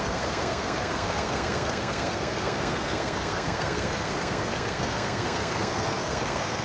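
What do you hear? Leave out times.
Kuthungal waterfall in full monsoon flood: a loud, steady rush of falling water and the swollen river below.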